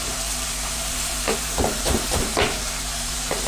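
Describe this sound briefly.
Lamb's fry sizzling steadily in a hot frying pan, over a steady low hum.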